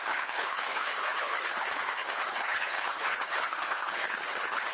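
A large seated audience applauding: dense, steady clapping that holds at one level throughout.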